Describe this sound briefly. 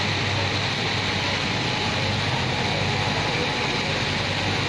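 Electric straight-knife cutting machine running steadily, its motor humming as the reciprocating blade cuts through a thick stacked lay of denim.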